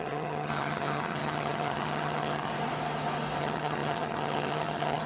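Metal lathe running steadily with a constant hum while a carbide insert faces the head of an aluminum Caterpillar 342 natural gas engine piston.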